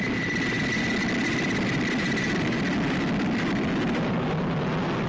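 Aircraft turbine engines running, loud and steady, with a high steady whine that fades out about halfway through.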